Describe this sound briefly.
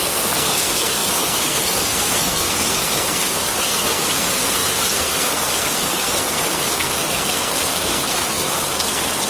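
Blended tomato frying in hot oil in a nonstick pan.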